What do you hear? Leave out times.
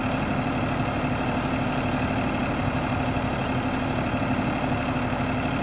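Sonalika DI-740 tractor's diesel engine running steadily while towing a turmeric polishing drum.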